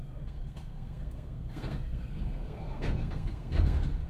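JR West 223-series train's sliding doors closing: short rushes of air and a heavy thud about four seconds in, over the carriage's steady low rumble.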